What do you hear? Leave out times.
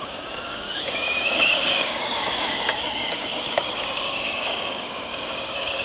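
Tamiya radio-controlled Humvee's electric motor and gearbox whining as it drives through snow, the pitch rising and falling with the throttle.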